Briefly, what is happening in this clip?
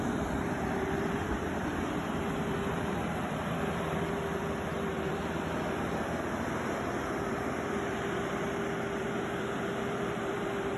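EcoLog 688D harvester running: engine and hydraulics with a steady whine over a low rumble.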